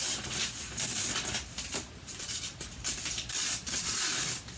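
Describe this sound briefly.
Scissors cutting through wrapping paper, heard as a faint series of short, crisp snips and paper rustles.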